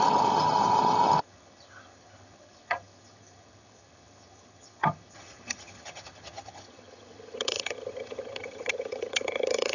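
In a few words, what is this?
furnace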